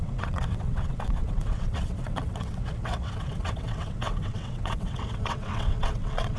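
Pruning shears snipping through cardboard along a curved line: many quick, irregular crunching cuts, over a steady low rumble.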